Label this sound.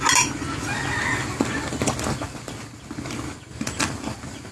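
tongs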